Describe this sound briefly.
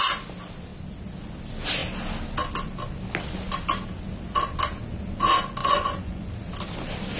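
Steel ruler and marking tool knocking and scraping on a steel plate while a line is marked out: irregular light metallic clinks, several with a brief ring.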